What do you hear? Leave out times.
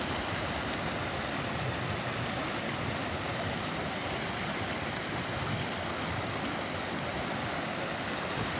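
Rushing water of a small waterfall and stream cascading over rocks into a pool.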